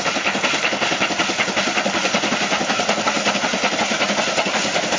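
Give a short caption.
Steam locomotive hauling coaches passes close by at speed. It chuffs with a hiss of steam as it comes near.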